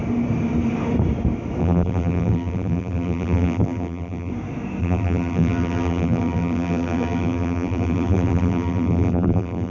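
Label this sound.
freight train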